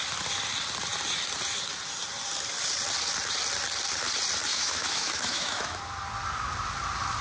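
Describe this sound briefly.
HO scale model train running on its track: a steady rushing noise of wheels rolling on the rails with a faint motor whine.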